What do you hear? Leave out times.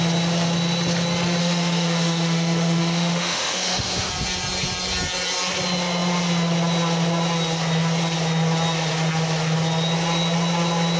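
Electric random orbital sander running steadily against a wooden board, a continuous motor hum with a sanding rasp.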